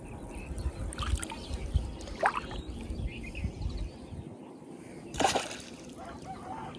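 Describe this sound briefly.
Small water splashes and lapping from a fishing float bobbing on a pond as a fish tugs the line.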